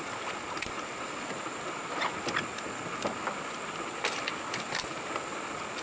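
Steady outdoor hiss in a small boat on a river, with a few sharp clicks and taps from handling gear. The loudest tap comes about half a second in, and a small cluster follows about four to four and a half seconds in.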